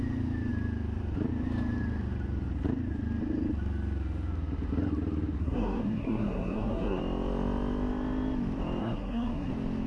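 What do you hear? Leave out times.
Kawasaki Ninja 400's parallel-twin engine running under way, its revs climbing and dropping several times as the rider accelerates, shifts and slows.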